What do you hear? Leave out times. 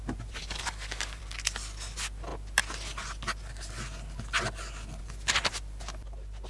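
Sheets of paper being handled and squared up by hand: scattered rustles, light taps and a few sharper knocks of paper on the work surface, over a steady low hum.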